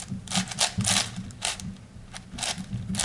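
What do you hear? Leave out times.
8x8 puzzle cube being turned by hand: bursts of rapid plastic clicking and clacking as its layers turn, with short pauses between bursts.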